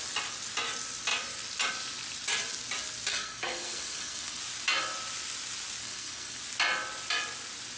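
Onions sizzling on a flat-top griddle while a metal spatula scrapes and clanks against the cooking surface, turning and gathering them. A quick run of sharp, ringing taps comes first, then a few single clanks further apart.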